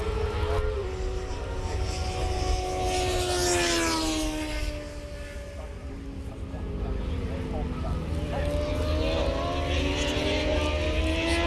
Silverstone Circuit, Towcester, UK - british motorcycle grand prix 2013 ...
moto2 fp1 2013 ...